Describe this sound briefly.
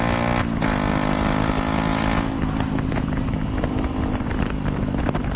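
Yamaha YZF-R125's single-cylinder four-stroke engine, heard from the bike over wind and road rumble.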